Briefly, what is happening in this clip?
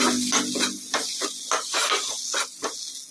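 Spiced potato cubes sizzling as they fry in oil in a pan.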